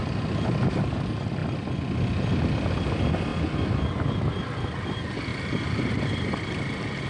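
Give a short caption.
Motorcycle engine running steadily as it rides along a dirt road.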